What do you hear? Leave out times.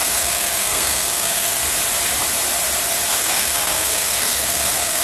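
Kitchen faucet running a steady stream of water into a stainless steel sink basin, a constant hiss. A few faint soft taps sound over it.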